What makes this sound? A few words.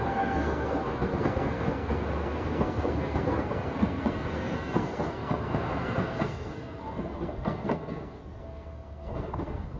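electric train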